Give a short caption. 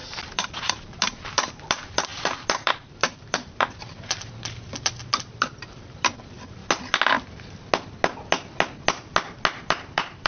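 Hand hammer striking red-hot steel on a small steel post anvil as the prongs of a multi-hook fishing tool are forged.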